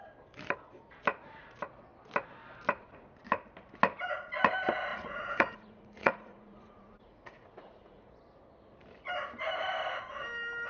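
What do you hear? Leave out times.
Kitchen knife chopping onion on a wooden cutting board.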